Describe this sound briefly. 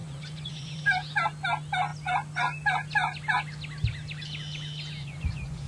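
Rio Grande wild turkey gobblers gobbling.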